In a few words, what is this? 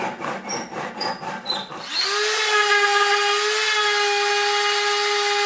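hand saw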